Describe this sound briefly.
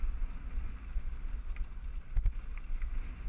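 Mountain bike riding fast down a dirt singletrack, heard from a camera on board: steady wind buffeting and the rumble and hiss of tyres on the trail, with frequent short knocks and rattles from the bike over bumps.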